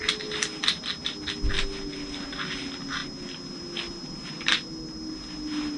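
Irregular light clicks and taps of hand tools being handled, bunched in the first two seconds, with a soft thump about one and a half seconds in and one more click near the end. A faint steady high-pitched tone runs underneath.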